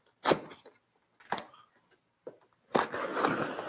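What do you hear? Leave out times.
Small knife cutting the packing tape on a cardboard shipping box.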